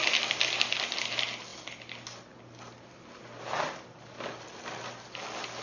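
Dry breakfast cereal pouring from the box into a large plastic bowl: a dense rattling patter of pieces that thins out about one and a half seconds in. A few shorter rattles follow as the box is tipped again.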